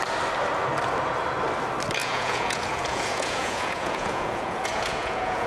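Ice hockey play on the rink: skate blades scraping and carving the ice in a steady wash of noise, with a few sharp knocks.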